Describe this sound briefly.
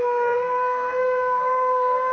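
Civil-defence siren holding one long steady tone, sounded as the W-Hour commemorative alarm.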